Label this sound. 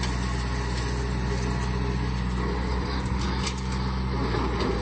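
tractor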